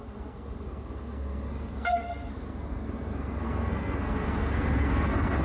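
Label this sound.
diesel railcar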